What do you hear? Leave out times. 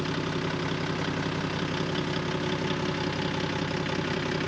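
The tow vehicle's engine running steadily at an even speed, with no revving, as it sits with the boat trailer at the creek edge.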